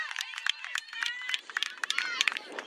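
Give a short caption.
High-pitched voices of a soccer crowd and players shouting and cheering.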